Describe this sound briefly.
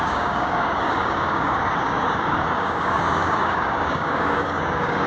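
Steady roar of road traffic, an even rushing noise that holds at one level.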